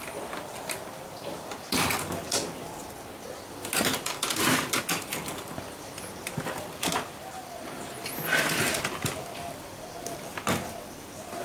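Irregular clicks, knocks and rustles of a circuit board and metal chassis being handled as the main board of an opened Sony hi-fi unit is swung up and tilted aside. The two sharpest knocks come a little over one and a half seconds in.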